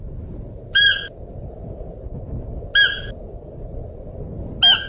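Siberian musk deer calling: three short, high calls about two seconds apart, over a steady low background rumble.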